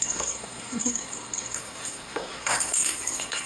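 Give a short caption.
Kittens playing on carpet.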